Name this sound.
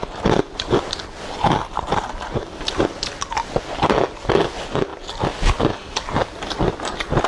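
food crunching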